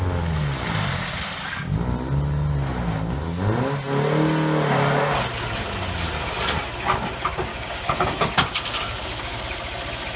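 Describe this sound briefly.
Engines running.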